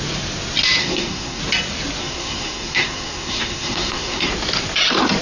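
Irregular sharp clicks and taps, spaced a fraction of a second to about a second apart, then a denser clatter near the end.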